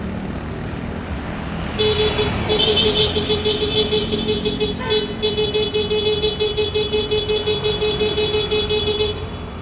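A horn sounds from about one and a half seconds in for roughly seven seconds, one steady buzzy tone with a fast pulsing flutter. It breaks off briefly about four and a half seconds in, then cuts off near the end over low street noise.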